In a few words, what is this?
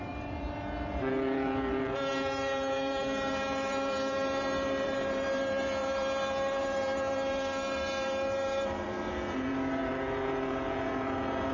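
ship horn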